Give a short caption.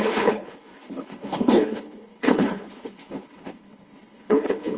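Power tools working a stainless steel sheet-metal box.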